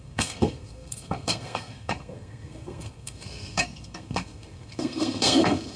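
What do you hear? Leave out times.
Metal kitchen utensils, a kadhai and a thali plate, clinking and knocking at irregular moments.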